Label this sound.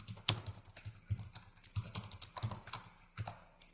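keyboard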